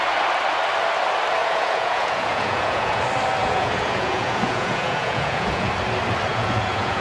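Ballpark crowd cheering and clapping for a home run, a steady wash of noise heard through a TV broadcast.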